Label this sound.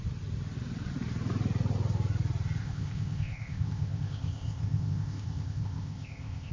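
engine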